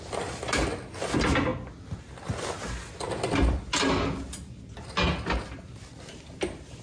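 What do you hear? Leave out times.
Steel skid plates and bolts knocking and clunking irregularly against a truck frame as they are held up and fitted.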